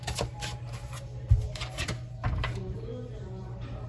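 Tarot deck being shuffled by hand: a quick run of card clicks and flicks in the first second, then a few scattered taps.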